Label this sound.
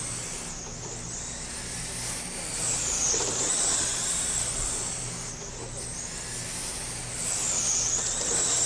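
RC car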